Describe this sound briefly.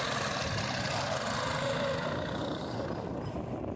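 Engines of two off-road go-karts racing on a dirt track, revving up and easing off.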